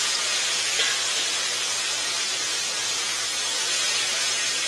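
Seasoned chicken pieces sizzling in a hot pan as they brown, a steady hiss.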